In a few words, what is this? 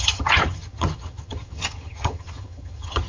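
book pages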